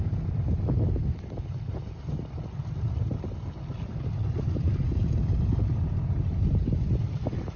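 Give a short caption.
Fishing boat's engine running steadily with a low hum, water washing along the hull.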